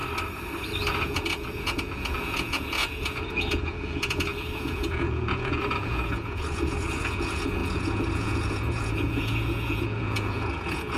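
Off-road vehicle's engine running steadily under load on a rocky hill climb, its pitch wavering a little. Scattered knocks and scrapes run through it, typical of tires and underbody working over rock.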